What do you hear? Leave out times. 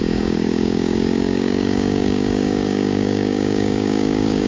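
Motorcycle engine running steadily as the bike is ridden, recorded from the rider's seat. Its pitch dips and climbs several times as the throttle is eased off and opened again.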